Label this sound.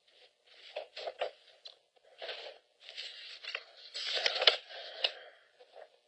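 paper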